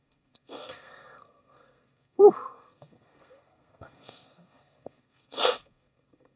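A man's breath sounds, close up: a sniff about half a second in, a short falling hum or throat sound a little later (the loudest), and a sharp sniff or exhale near the end.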